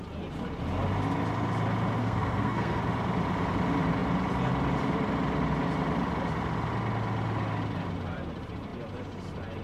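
Engine of an MK II bus running as the bus moves slowly in traffic close by: a steady engine hum that grows louder about half a second in and eases off near the end.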